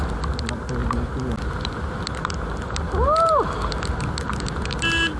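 Wind and road noise of a motorcycle ride in rain, with many sharp raindrop ticks on the camera. About halfway through, a short tone rises and falls and is the loudest moment, and a brief tone sounds near the end.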